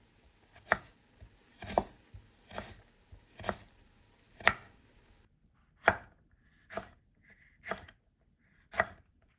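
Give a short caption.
A santoku kitchen knife slicing carrot and green pepper on a wooden cutting board.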